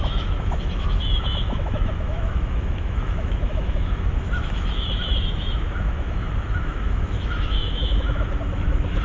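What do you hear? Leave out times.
Wood ducks calling.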